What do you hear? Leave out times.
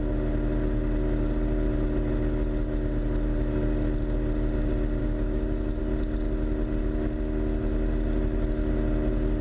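Yamaha outboard motor on a small RIB, running steadily at speed.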